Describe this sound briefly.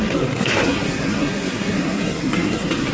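Diesel engine of a JCB 3DX backhoe loader running steadily under hydraulic load as its bucket scrapes leftover soil out of a tipped-up dump truck body.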